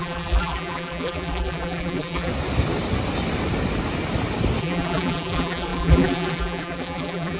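Ocean surf breaking and rushing up the beach, with wind buffeting the phone's microphone. A brief low thump comes about five and a half seconds in.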